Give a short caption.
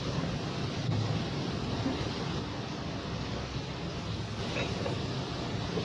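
Water running steadily out of a large plastic bottle into a water dispenser's tank.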